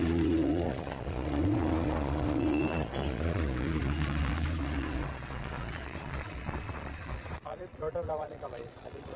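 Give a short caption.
Royal Enfield Himalayan's single-cylinder engine running under way.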